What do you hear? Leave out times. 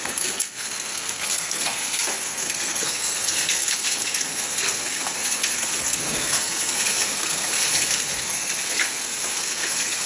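Hail and heavy rain hitting a roof overhead: a steady rush of rain dotted with many sharp ticks of hailstones striking.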